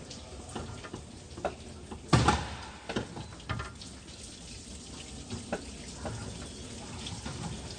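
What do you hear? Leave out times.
Liquid running and dripping while tools knock and clank on metal.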